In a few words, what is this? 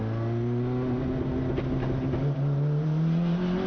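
car engine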